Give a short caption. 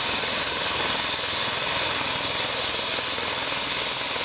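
Airbus H135 trauma helicopter running on the ground.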